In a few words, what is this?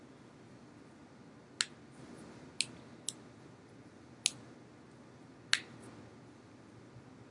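clicks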